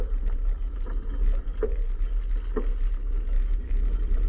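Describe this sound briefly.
Wind buffeting the microphone of a bicycle-mounted camera as a deep steady rumble, mixed with the noise of tyres rolling on a lane, with a few sharp knocks along the way.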